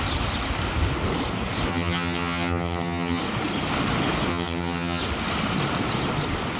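Steady rush of surf on a beach, with faint high chirps repeating irregularly through it.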